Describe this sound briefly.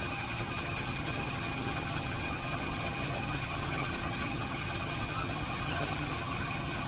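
Porsche 944's four-cylinder engine idling steadily, running smooth.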